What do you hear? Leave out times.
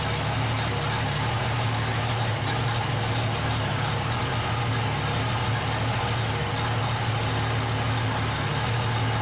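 Ford 200 cubic-inch inline-six with Holley Sniper throttle-body fuel injection, idling at around 750 rpm during a vacuum-leak check around an epoxied pinhole in the intake's braze joint.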